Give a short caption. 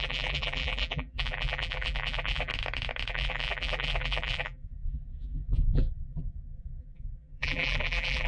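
ElecFox Inky75 aluminium 75% mechanical keyboard with Matcha Buttermilk switches and DS PBT Cherry-profile keycaps, typed on fast in runs of rapid keystrokes broken by short pauses.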